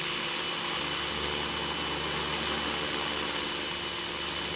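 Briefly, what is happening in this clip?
Align T-Rex 500 electric RC helicopter in flight, heard from a camera mounted on the helicopter itself: a steady high whine from the motor and drive gears over the rotor noise, holding level throughout.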